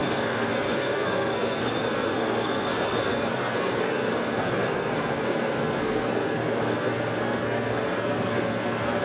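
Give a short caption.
Hydraulic CNC press brake running: a steady mechanical drone with a high whine from its pump and motor, amid workshop noise.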